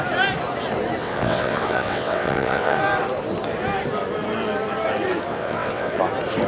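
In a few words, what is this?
crowd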